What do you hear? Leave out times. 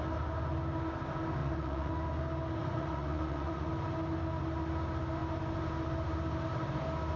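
Conrail EMD SD60 diesel locomotives working hard upgrade on a loaded coal train, their turbocharged 16-cylinder two-stroke prime movers howling with a steady high whine over a deep pulsing rumble. The sound grows steadily louder.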